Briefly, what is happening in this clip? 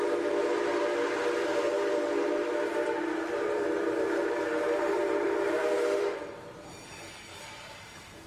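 Steam whistle of Canadian Pacific #2816, a 4-6-4 Hudson steam locomotive: a short toot.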